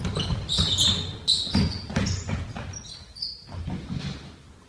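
Basketball bouncing and sneakers squeaking on a hardwood gym floor during play, a quick string of thuds and short high squeaks that dies down near the end.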